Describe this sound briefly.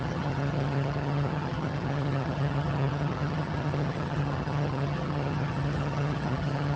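Steady low hum of a running electric fan.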